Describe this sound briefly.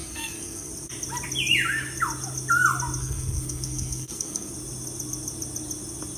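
Birds calling.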